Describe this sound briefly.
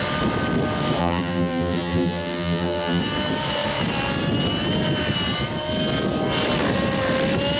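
Radio-controlled model helicopters flying aerobatics: a loud engine-and-rotor whine that rises and falls in pitch again and again as they manoeuvre, over a low rushing of rotor wash.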